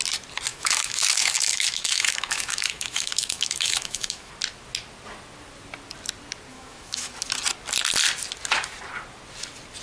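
Oil-based modelling clay being pulled apart by hand and set down on a steel scale pan, a crackly tearing with quick clicks. It comes in a long burst from about half a second in and a shorter one near the end.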